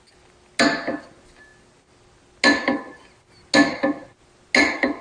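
Torque wrench on the sprocket ring's bolts, being torqued to 50 foot-pounds: four sharp metallic clicks, each with a short rattle. The first comes about a second in, and the others follow roughly a second apart.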